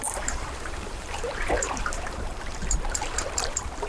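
River water lapping and trickling at the bank, with a low wind rumble on the microphone and scattered small ticks.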